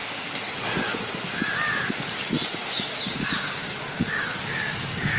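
A wooden spatula stirs a thick curry in a pot, making soft knocks and scrapes, over a steady hiss. A bird calls again and again with short, arched calls.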